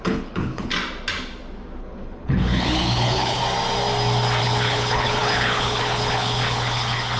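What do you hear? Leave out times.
A few light knocks and clicks.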